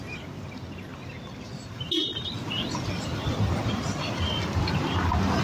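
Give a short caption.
Street ambience.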